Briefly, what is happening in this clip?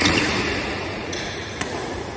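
Badminton rally.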